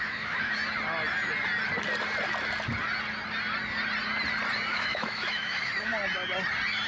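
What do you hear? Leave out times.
A large flock of birds calling all at once in a dense, steady chorus of overlapping honking calls, with a faint steady low hum underneath.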